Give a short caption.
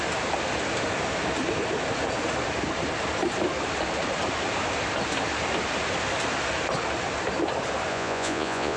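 Nilgiri Mountain Railway toy train running along its metre-gauge track, heard from on board.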